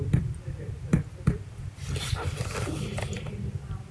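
Stylus tip tapping on a tablet's glass screen: three sharp taps within the first second and a half, followed by a faint rustle.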